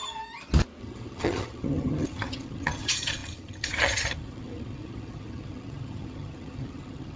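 Dishes and cutlery clattering: a run of clinks and knocks, some briefly ringing, over the first four seconds or so, then a steady low hum.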